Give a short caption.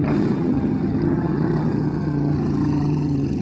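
1998 Honda VT1100 C3 Aero V-twin with short, wrapped Hard Krome exhaust, ridden past close by: loud, the revs rising and falling.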